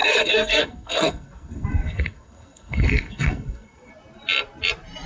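Irregular metal clinks, knocks and scrapes, a few to a second apart, from hands working the ATV's rear wheel hub onto the greased CV axle splines during reassembly.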